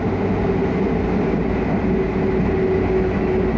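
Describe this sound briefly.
Tokyu 8500 series commuter train running in a subway tunnel, heard from inside the car: a steady rumble of wheels and Hitachi traction motors.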